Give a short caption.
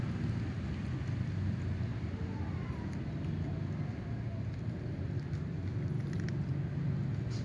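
A steady low rumble, with faint clicks of cats crunching dry kibble over it.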